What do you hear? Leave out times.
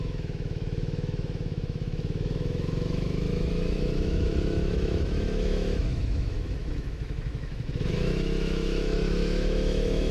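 KTM Duke motorcycle engine running under way, its pitch rising and falling several times as the rider accelerates and eases off, with wind buffeting the microphone inside a waterproof camera case.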